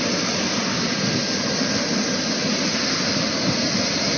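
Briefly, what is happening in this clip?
Steam locomotive giving off a steady hiss of steam, slowly fading as the train draws away.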